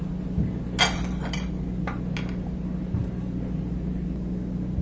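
Serving tongs and a slotted spoon clinking against a glass bowl and being set down on a plate: one sharp clink about a second in, then a few lighter taps, over a steady low hum.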